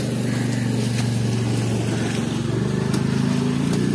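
A small vehicle engine running steadily, a little louder near the end, with a few sharp knocks over it.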